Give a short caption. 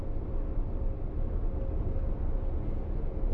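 Steady low rumble of a tractor-trailer cruising at highway speed, engine and road noise heard from inside the cab, with a faint steady whine running under it.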